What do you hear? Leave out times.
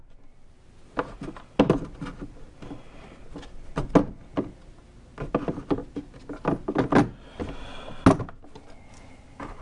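Metal brake caliper wind-back adapters and tool pieces handled in and out of a hard plastic carry case: scattered clicks, knocks and rubbing.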